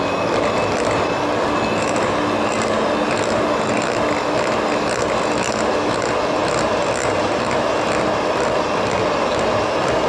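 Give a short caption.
Philips electric hand mixer running steadily with a thin motor whine as its beaters cream margarine and sugar, with scattered clicks where the beaters knock against the glass bowl.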